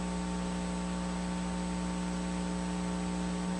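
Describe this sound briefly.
Steady electrical mains hum, a low tone with several even overtones over faint hiss.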